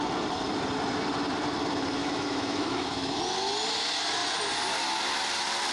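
A car engine running, its pitch rising about three seconds in as it revs up.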